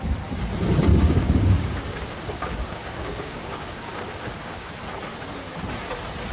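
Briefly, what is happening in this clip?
Steady rain falling.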